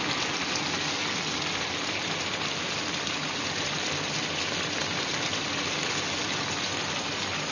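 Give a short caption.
Tomato and caper sauce sizzling and bubbling steadily in a frying pan around fish fillets, with many fine crackles.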